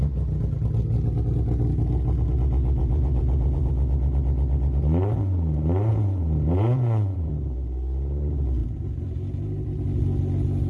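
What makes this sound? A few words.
car engine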